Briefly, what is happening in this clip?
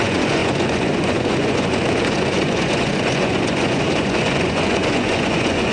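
Vehicle cruising at a steady speed: an even roar of engine, road and wind noise that holds without revving up or down.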